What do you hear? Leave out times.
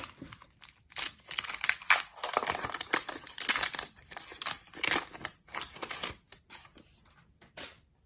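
A 1990 Fleer baseball card pack's wrapper being torn open and crinkled.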